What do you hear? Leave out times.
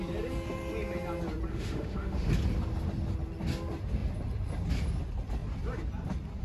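Railroad passenger coach rolling along behind steam engine 89: a steady rumble of wheels on the rails with scattered clicks from the rail joints.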